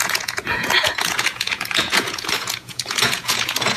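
Small plastic Play-Doh tubs and lids clicking and tapping against each other and the table in a run of irregular light clicks, with some crinkling.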